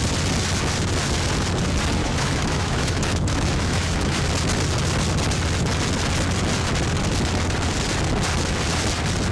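Heavy wind noise on the microphone of a vehicle travelling at road speed, over a steady low engine drone.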